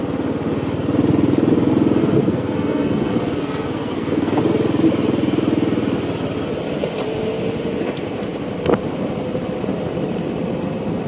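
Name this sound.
vehicle engine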